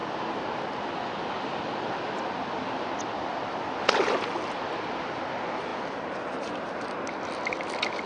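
Steady outdoor hiss with one sharp knock about three and a half seconds in, then a short run of small clicks near the end from the fly reel being handled.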